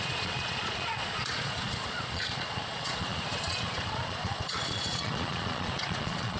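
Outdoor ambience over open grazing ground: a steady low rumble with about six short, sharp chirps or clicks scattered through it.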